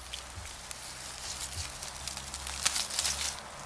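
Leaves and plant stems rustling and crackling as wild greens are picked by hand from low undergrowth. A few sharper crackles come about three seconds in, over a low steady rumble.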